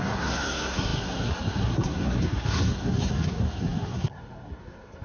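Farm tractor engine running close by, steady at first, then uneven, and dropping away sharply about four seconds in.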